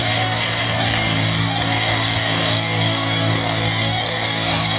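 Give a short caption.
Oliver 88 tractor's six-cylinder engine running hard under heavy load as it drags a weight-transfer pulling sled, a loud steady engine note throughout.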